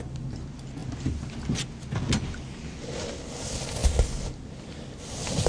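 Hands working through hair close to the microphone: soft rustling swishes, with two longer ones near the middle and at the end, and scattered small clicks.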